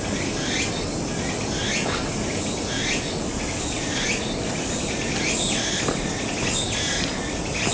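Insects calling in a loud, steady chorus of repeated chirps, with a few footsteps on a stone path near the end.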